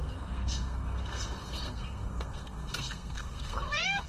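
Tuxedo cat giving one short meow that rises and falls in pitch near the end, a hungry cat asking for the breakfast it has just been promised. Before it there is only a faint background hum with a few light clicks.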